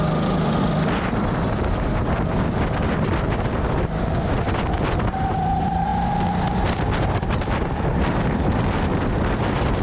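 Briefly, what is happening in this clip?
Racing kart engine running hard on track, its pitch dipping and rising with speed through the corners, under heavy wind noise on the microphone.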